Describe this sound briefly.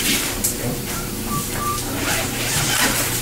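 Classroom room noise: a steady electrical hum with scattered rustles and clicks and faint murmuring voices.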